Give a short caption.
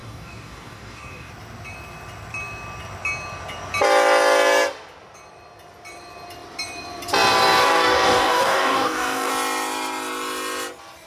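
Union Pacific SD70ACE's raised-letter Nathan K5LLA five-chime air horn sounding at a grade crossing.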